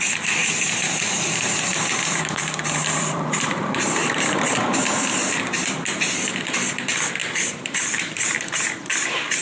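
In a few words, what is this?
spray can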